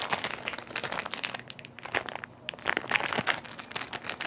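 Plastic wrapper of a pack of Cream-O sandwich cookies crinkling in the hands as it is opened, a continuous run of small crackles.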